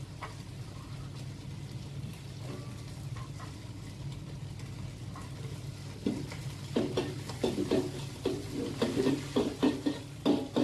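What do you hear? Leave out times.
Noodles frying in a wok over a gas burner with a steady sizzle.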